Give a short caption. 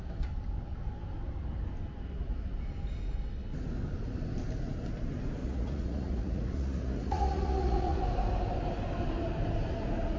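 Street and railway noise beside a commuter rail line: a steady low rumble of traffic and trains.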